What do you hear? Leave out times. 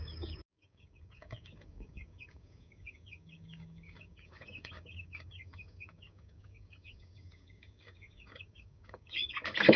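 Young chickens peeping in many short, high chirps, with a few low clucks from an older chicken.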